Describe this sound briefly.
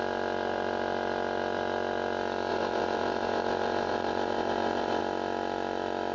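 Portable electric air compressor running steadily with an even hum.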